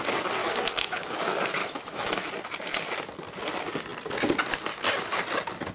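Inflated latex twisting balloons (160s) squeaking and rubbing against each other as they are twisted and pushed around a joint of a balloon sculpture, a continuous run of rubbery squeaks and scrapes.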